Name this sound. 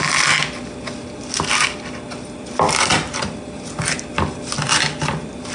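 knife chopping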